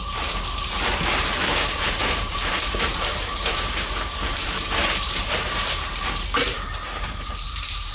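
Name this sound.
faucet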